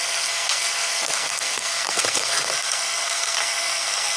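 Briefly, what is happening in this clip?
Boards being handled on a saw table, with scattered knocks and clicks.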